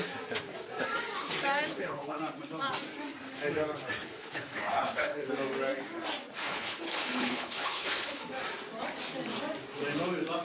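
Indistinct voices talking throughout, with scattered knocks and clicks.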